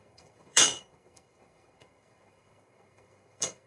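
A large metal spoon clinks sharply once against a stainless steel pot, with a brief ring, about a second in, and knocks again more softly near the end, while noodles are scooped out of the pot.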